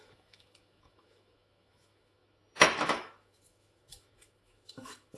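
Grated tomato tipped from a small bowl into a frying pan of oil: one short, loud wet splat and scrape about two and a half seconds in, then a few light clinks of a utensil against the bowl and pan.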